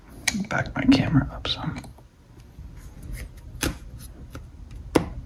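Trading cards handled quietly and laid flat on a granite countertop: a few light, sharp taps, about half a second in and twice near the end, with soft card sliding between.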